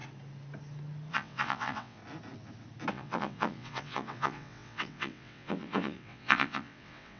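Irregular clusters of quick, sharp clicks and knocks: handling noise in the truck cab. A low steady hum fades out about two seconds in.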